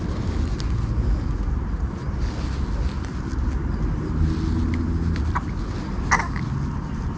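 Low, steady rumble of wind and handling noise on a body-worn camera's microphone, with a few faint clicks and one short, sharper sound about six and a half seconds in.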